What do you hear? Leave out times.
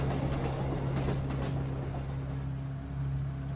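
Passenger train running on the rails, heard from inside the carriage: a steady rolling rumble with wheel clicks over rail joints.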